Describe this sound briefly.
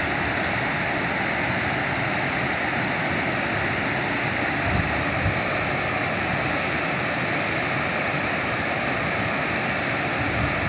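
Steady rush of a large waterfall, water pouring down a steep rock face, unbroken throughout, with a faint steady high whine over it.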